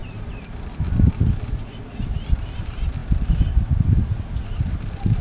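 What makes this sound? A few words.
bird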